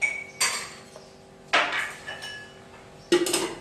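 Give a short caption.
Kitchen knife chopping yardlong beans on a chopping board.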